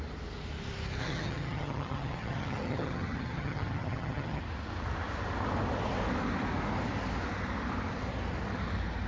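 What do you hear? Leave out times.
Road traffic: cars passing close by one after another over a steady low engine rumble, each one swelling up and fading away.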